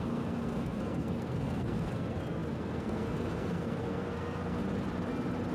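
Moving city bus heard from inside the cabin: a steady rumble of engine and road noise, with a faint engine hum.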